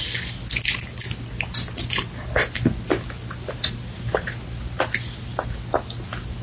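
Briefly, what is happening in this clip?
A person chewing a bite of whole sauced octopus: faint, irregular wet clicks and smacks of the mouth and sticky sauce.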